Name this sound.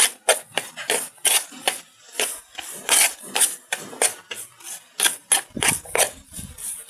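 spoon and pot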